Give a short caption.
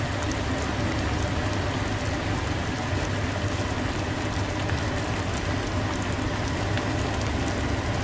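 Hotpot broth simmering in a clay donabe on a portable gas stove: steady bubbling with many small pops and crackles.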